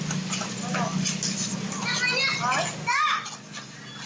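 Small children's high-pitched voices calling out as they play, ending in a loud shout just after three seconds in. A steady low hum runs underneath and stops at about the same time, with a few light clicks earlier.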